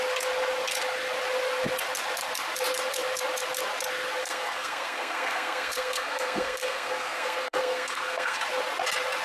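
Ratchet wrench clicking in quick runs as the manifold nuts on a Chevrolet 216 straight-six are run down, over a steady faint hum. A sharper knock comes near the end.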